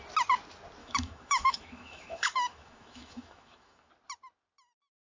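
Dog chewing a squeaky avocado-shaped toy, setting off a quick run of short, high squeaks, then two faint squeaks a little after four seconds in.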